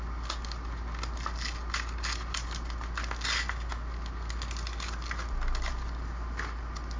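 Foil wrapper of a Yu-Gi-Oh! booster pack crinkling as it is handled and torn open by hand, in short scattered crackles with a longer one about three and a half seconds in.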